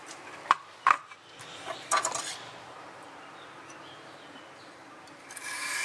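Two sharp knocks and a short clatter as the knife and stone are handled, then near the end a stainless kitchen knife's edge drawn across the wet coarse stone of a Smith's Tri-Hone sharpener in a sustained stroke, working the burr over to the other side of the edge.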